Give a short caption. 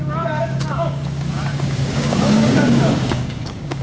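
Jeep engine running steadily at low revs, heard at a distance.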